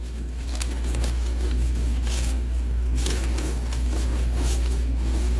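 Cotton rag rubbing over a carved wooden box as excess wood finish is wiped off, with light rustling and crinkling of the cloth and paper underneath. A steady low hum runs underneath.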